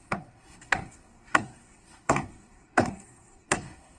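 Sledgehammer driving a wooden post into the ground: six sharp blows on the post top, about two-thirds of a second apart.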